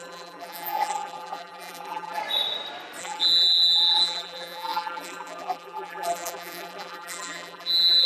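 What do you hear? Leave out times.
Athletic shoes squeaking on wrestling mats in a large gym hall: several short, high-pitched squeaks at irregular intervals, over faint voices.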